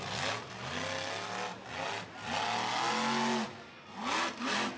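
Monster truck engine revving hard in repeated surges, its pitch climbing and falling, with short drops between bursts as the truck drives across the dirt arena.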